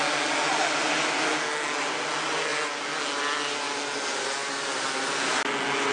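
A pack of 270cc micro sprint cars racing on a dirt oval, their single-cylinder motorcycle engines running flat out together in a dense, steady drone of overlapping engine notes.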